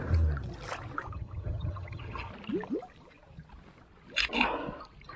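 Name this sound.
engine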